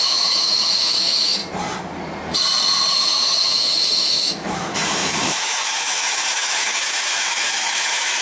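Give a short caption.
CNC lathe cutting metal under flood coolant.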